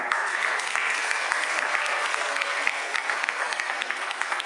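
A roomful of schoolchildren applauding, breaking out all at once into steady, dense clapping.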